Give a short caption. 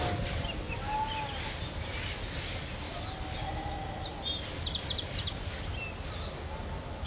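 Several short animal calls that rise and fall in pitch.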